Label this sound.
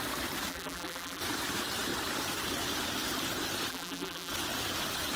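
creek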